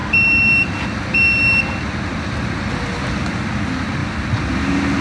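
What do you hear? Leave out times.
Kubota compact track loader running steadily at a distance while working into trees.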